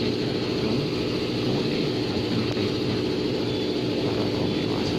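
A steady, even engine hum, like an engine idling.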